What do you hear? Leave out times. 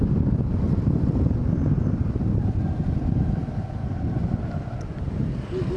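Motorcycle under way: heavy wind rush over the microphone mixed with the engine, whose note rises a couple of times as it speeds up.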